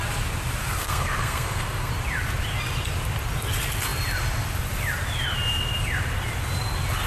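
Outdoor ambience: birds giving short, falling chirps every second or so, with a few longer whistled notes, over a steady low rumble.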